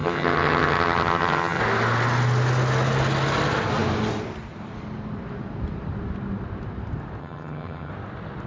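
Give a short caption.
Classic heavy diesel trucks driving past one after another with loud exhausts. The engine pitch rises repeatedly as they accelerate.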